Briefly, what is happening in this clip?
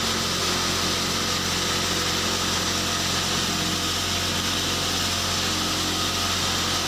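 Electric feed pulverizer plant running steadily: the motor-driven grinder and its blower fan give a loud, even hum and whir with several steady tones.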